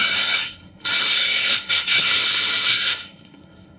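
Electric doorbell buzzer rung several times in a row: a short ring of about half a second, then a longer ring, then a ring of over a second that cuts off just past three seconds. It goes unanswered.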